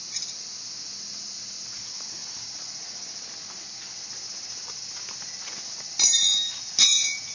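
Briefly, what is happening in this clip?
Insects buzzing steadily and high in the background.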